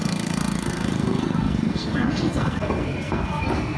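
A motorbike engine running close by, a rapid low pulsing. Voices of people in a busy street market come in over it from about halfway through.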